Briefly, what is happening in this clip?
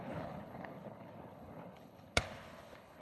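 Aerial firework shells bursting in a display.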